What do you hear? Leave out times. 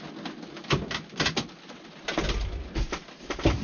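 Scattered light knocks and clicks of objects being handled and set down on a wooden cabin table.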